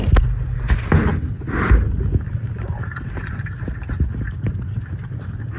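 A few sharp knocks and rattles, the loudest right at the start, as a wooden-framed wire cage door and a metal poultry waterer are handled, with chickens calling faintly.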